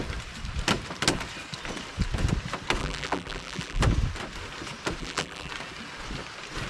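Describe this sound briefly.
Footsteps thudding along a dirt portage trail under an overturned canoe carried on the shoulders. Irregular sharp ticks and knocks come from the hull overhead.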